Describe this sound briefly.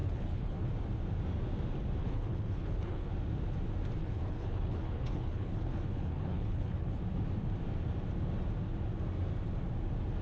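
Steady low drone of a loaded Western Star tipper truck's diesel engine and tyres cruising at highway speed, heard from inside the cab, with no change in pitch.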